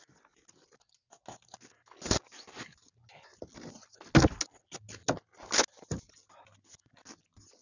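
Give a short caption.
Plastic stretch wrap being cut, torn and pulled off a pallet of boxed solar panels, with cardboard packaging scraped and handled. It is an irregular run of tearing, crinkling and scraping noises.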